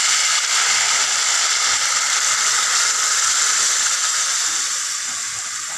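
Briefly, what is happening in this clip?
Boiled red lentils (masoor dal) poured into a hot pan, sizzling loudly.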